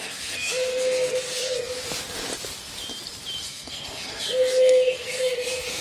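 Small birds chirping faintly, with a run of short, slightly falling chirps in the middle. A low steady hum comes and goes twice.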